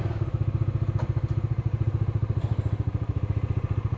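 Bajaj Dominar 400's single-cylinder engine idling steadily, an even, rapid beat of exhaust pulses, with its clutch plates freshly replaced.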